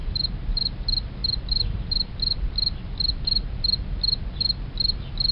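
A cricket chirping at a steady, regular pace of about three short chirps a second, over a faint low background hum.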